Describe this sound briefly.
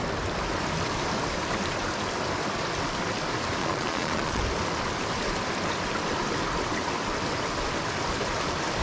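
Mountain stream rushing steadily over rocks.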